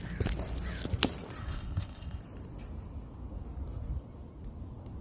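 Crunching footsteps on asphalt roof shingles for about the first two seconds, then quiet outdoor air with a faint bird chirp.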